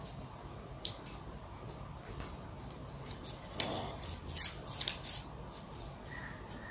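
Origami paper being folded and creased by hand: faint rustling with a few sharp paper crackles, one about a second in and a cluster of them around the middle.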